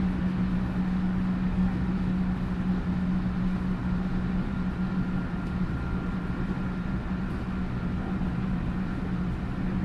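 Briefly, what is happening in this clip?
JR 311 series electric train (motor car KuMoHa 311-2) running at speed, heard from on board: a steady rumble of the wheels on the rails with a constant low hum.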